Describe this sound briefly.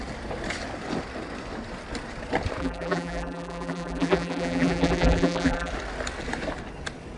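Ibis Mojo HD3 mountain bike riding down a dirt trail, heard from a chest mount.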